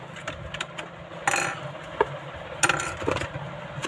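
Hard plastic packaging being handled: a clear blister tray crackles briefly about one and a half seconds in, among several sharp clicks as the plastic retaining discs holding a die-cast model car are twisted off.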